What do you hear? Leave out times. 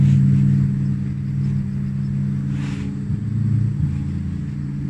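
Steady low hum running throughout, with a few brief soft rustles.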